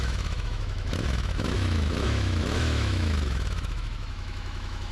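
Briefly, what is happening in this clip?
Honda NC750XD's 745 cc parallel-twin engine started: a quiet hum and a few clicks.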